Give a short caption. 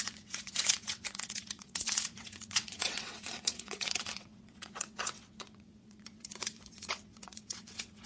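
Foil wrapper of a Magic.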